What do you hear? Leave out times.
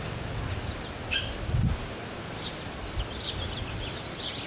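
Several small birds chirping and calling.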